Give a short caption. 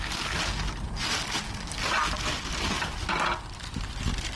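Packaging being handled and unwrapped during unboxing: a steady rustling and crinkling.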